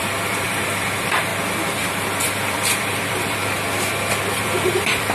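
Potter's wheel running with a steady low hum while a wet clay jug is shaped on it. It is broken by a few sharp snaps, the loudest about a second in and another near the end.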